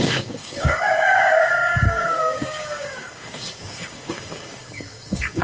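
A rooster crowing once, a drawn-out call that falls away over about two seconds. Near the end comes a short, sharp burst of noise, the loudest sound here.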